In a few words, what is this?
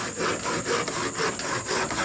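hand saw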